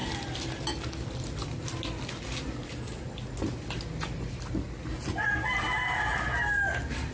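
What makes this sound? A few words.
rooster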